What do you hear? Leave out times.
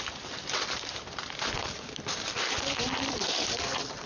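Footsteps crunching and rustling through a thick layer of dry fallen leaves and twigs, one irregular crackle after another.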